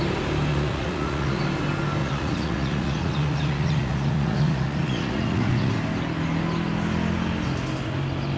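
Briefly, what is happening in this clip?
A Pakistan Railways diesel locomotive approaching with its express train, its engine note growing steadily louder, with birds chirping in quick regular calls over it.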